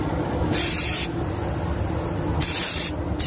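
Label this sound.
spray gun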